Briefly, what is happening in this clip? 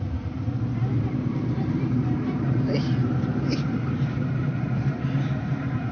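A steady, loud low mechanical hum with several held tones.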